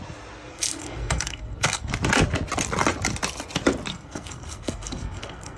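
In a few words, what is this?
seagull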